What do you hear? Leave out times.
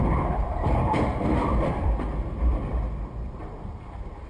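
Car collision.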